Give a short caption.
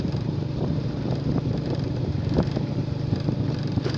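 Small motorcycle engine running at a steady cruise on a rough dirt and gravel road, with tyre and gravel noise and a few bumps from the uneven surface.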